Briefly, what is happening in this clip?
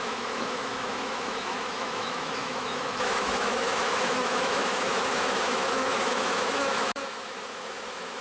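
Honeybees buzzing around the entrances of a row of wooden hives, a steady dense hum.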